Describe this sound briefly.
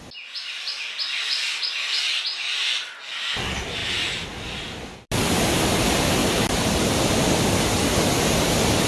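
Rushing water of mountain waterfalls and a river, heard in several cuts.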